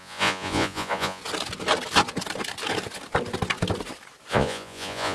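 New bicycle tyre being worked onto the wheel rim by hand: irregular rubbing, creaking and clicking of the tyre bead against the rim, with a louder thump about four and a half seconds in.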